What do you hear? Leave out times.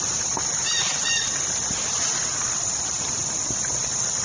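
Steady high-pitched chorus of insects chirping in the grass.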